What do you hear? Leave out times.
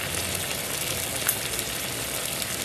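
Tamarind fish broth at a hard boil in a nonstick pan: a steady bubbling hiss.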